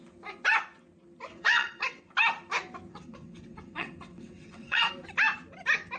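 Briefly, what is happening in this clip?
Small puppy barking in short, sharp yips.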